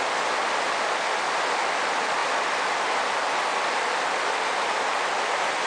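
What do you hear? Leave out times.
River rapids: whitewater rushing over a shallow rocky stretch, a loud, steady, unbroken roar of water.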